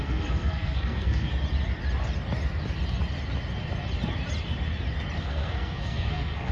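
Steady low rumble of wind and movement on a microphone carried at a run, with birds chirping faintly in the background.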